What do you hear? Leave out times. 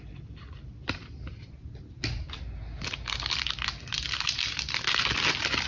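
A few light clicks of trading cards being handled.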